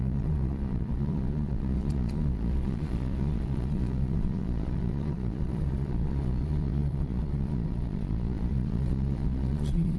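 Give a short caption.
A car driving on a wet road, heard from inside the cabin: a steady drone of engine and tyres.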